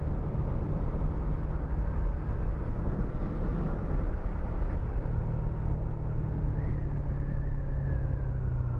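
Yamaha MT-03's 321 cc parallel-twin engine running steadily at riding speed, mixed with wind and road noise on the bike-mounted microphone.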